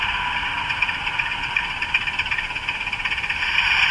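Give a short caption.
Model railway locomotive running along the track, its small electric motor and gears whirring steadily.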